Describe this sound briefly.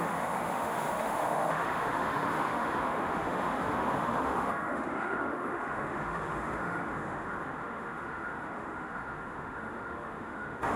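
Steady outdoor rushing noise of floodwater and road traffic.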